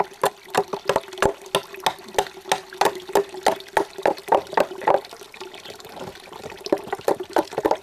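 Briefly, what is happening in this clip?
Machete chopping into a wooden log to hollow it out.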